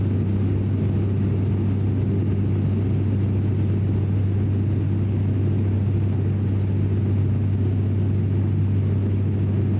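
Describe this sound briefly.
Cabin drone of an ATR 72 turboprop in flight, heard from a seat beside the propeller.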